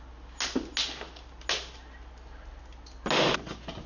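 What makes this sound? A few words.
screwdriver prying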